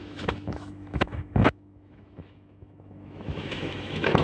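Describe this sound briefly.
A door being handled: a run of knocks and clatters.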